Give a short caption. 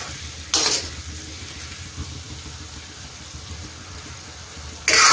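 Steel spoon in boiling sugar syrup in an iron kadhai.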